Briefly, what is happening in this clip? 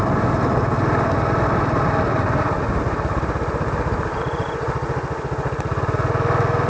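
Motorcycle engine running steadily while riding, with wind and road noise.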